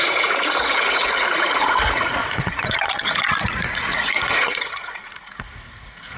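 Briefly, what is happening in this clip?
Scuba diver's regulator exhaust bubbles, heard underwater.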